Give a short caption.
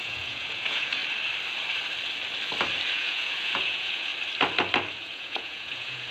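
Chicken pieces frying in oil in a karahi, a steady sizzle as the cooking liquid boils off. A spatula knocks and scrapes against the pan several times.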